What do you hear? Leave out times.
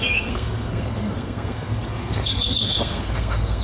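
Birds calling.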